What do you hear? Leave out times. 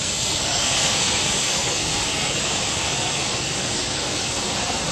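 Boeing 757-200's twin turbofan engines at taxi power as the jet rolls past close by: a steady whine and rush.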